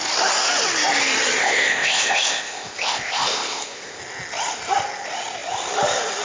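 Arrma Typhon 6S RC truggy's brushless motor and drivetrain whining as it speeds across grass on a 12-tooth pinion, the pitch rising and falling with the throttle, loudest about half a second in.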